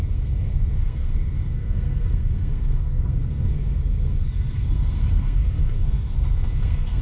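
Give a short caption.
Steady low rumble of a car driving along a rough road, heard inside the cabin.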